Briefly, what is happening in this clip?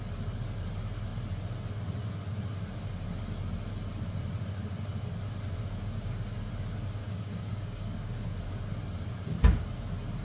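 Kitchen range hood extractor fan running with a steady hum over pots boiling on the stove.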